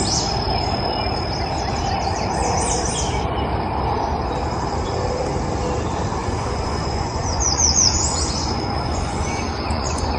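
Morning outdoor ambience: a steady high insect trill throughout, with a bird calling in runs of quick sweeping notes, about three seconds in and again near eight seconds, over a low, even background rumble.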